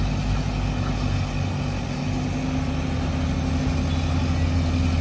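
Heavy diesel engines of a hydra mobile crane and a JCB backhoe loader running under load while lifting an overturned truck. The engine drone grows louder about three seconds in. There is a brief sharp click just after the start.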